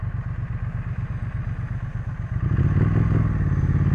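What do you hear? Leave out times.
Triumph Street Twin's 900 cc parallel-twin engine running under the rider, first at a steady low throb.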